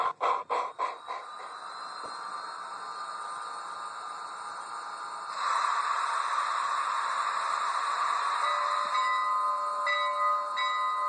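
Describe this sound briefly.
Steam-locomotive sounds from a TCS WOW Sound decoder's speaker in an HO-scale Bachmann 2-8-0 model.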